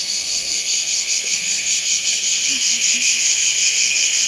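Hot oil sizzling steadily in a pot as lokma, small yeast-dough balls, deep-fry in it.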